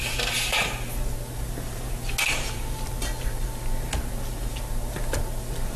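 A few sharp computer mouse clicks, spread a second or more apart, over a steady low electrical hum; the hum cuts out abruptly near the end.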